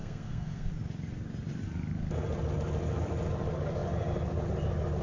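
An engine running steadily at low revs, a low hum that grows louder and takes on a steady tone about two seconds in.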